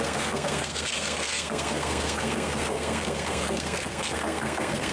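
Kobelco SK200 hydraulic excavator's diesel engine running steadily as the machine crawls up a slope, with irregular clanks from its steel crawler tracks.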